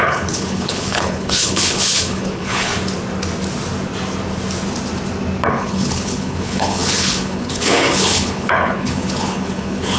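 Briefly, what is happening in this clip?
White plastic rolling pin rolling out pizza dough on a floured counter: scraping, rubbing swishes as the pin and gloved hands work the dough, with a few sharp knocks, three of them loudest, over a steady low hum.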